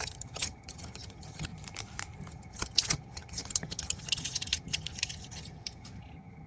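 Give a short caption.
Cadbury Dairy Milk bar's plastic wrapper being torn open and crinkled by hand.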